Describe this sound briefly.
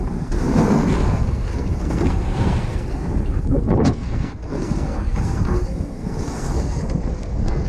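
Inline skate wheels (110 mm triskate wheels) rolling over asphalt in a continuous low rumble, with wind buffeting the microphone.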